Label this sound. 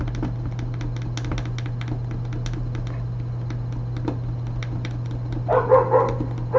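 dog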